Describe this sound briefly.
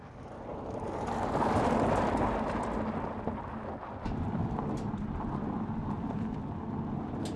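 Mercedes-Benz C-Class All-Terrain driving off-road on a dirt track: a loud, noisy rumble of tyres on loose dirt and the engine underneath, swelling and dipping several times.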